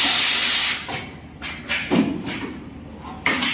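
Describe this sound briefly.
Automatic diamond saw blade laser welding machine cycling.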